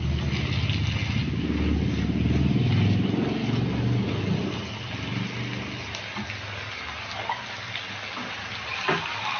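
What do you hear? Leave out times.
Wooden spatula stirring chopped banana stem and lentils in a frying pan.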